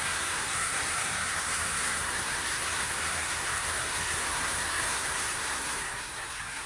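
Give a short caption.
Diesel engines of two Massey Ferguson tractors, an MF 255 and an MF 350, running steadily as the tractors pull against each other on a rigid tow bar.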